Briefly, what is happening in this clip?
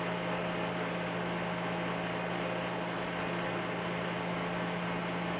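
A steady machine hum, like a running fan, with a low drone and a fainter higher tone. A couple of faint light ticks come from a hand tool working on a small aluminium carburetor part.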